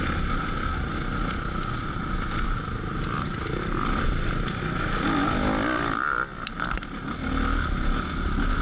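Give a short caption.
Dirt bike engine running under load while riding over a rough dirt trail.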